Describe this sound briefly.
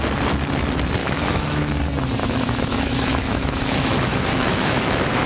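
DJI F550 hexcopter's six motors and propellers humming steadily, heard from the GoPro on board, with wind rushing over the microphone.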